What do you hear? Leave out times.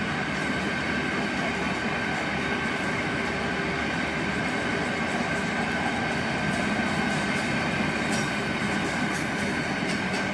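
Freight train wagons, mostly empty timber-stake flat wagons, rolling past on the rails.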